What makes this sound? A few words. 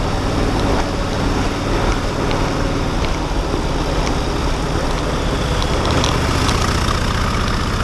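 motorcycle engine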